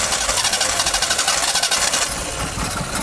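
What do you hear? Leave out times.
A Maruti 800's three-cylinder petrol engine runs while its carburetor is worked by hand. The engine speed is held at a few steady levels.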